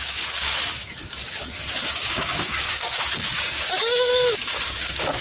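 Goats browsing on leafy branches, with faint rustling of leaves and small clicks, and one short, wavering bleat about three and a half seconds in. A sharp click comes just before the end.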